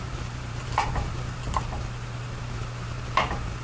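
Kitchen knife slicing garlic cloves into slivers on a wooden cutting board: a few separate, unevenly spaced knocks of the blade on the board.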